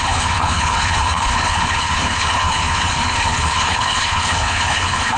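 Steady low hum under a constant hiss, with a few faint clicks scattered through it.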